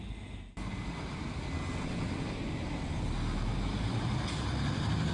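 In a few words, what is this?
truck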